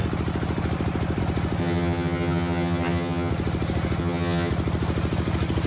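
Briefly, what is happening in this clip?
Engine-driven homemade circular sawmill running steadily while teak is fed through the blade.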